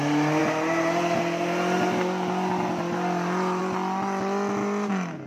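Modified Suzuki Jimny 4x4 engine held at high revs under load as it climbs a steep dirt bank, pitch creeping slowly upward. The engine drops back off the throttle about four and a half seconds in, with a few knocks just before.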